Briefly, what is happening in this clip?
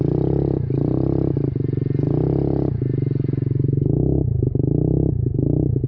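Minibike engine running under throttle, recorded close on the bike.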